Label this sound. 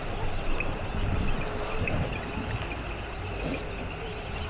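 hippopotamus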